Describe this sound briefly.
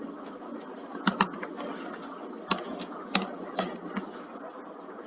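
Computer keyboard and mouse clicks: about nine sharp clicks, several in close pairs, as a password is typed, over a steady background noise.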